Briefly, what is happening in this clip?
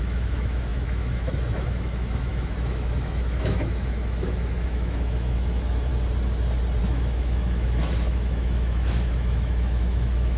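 Steady low rumble and hum inside an Amtrak passenger railcar standing at a station.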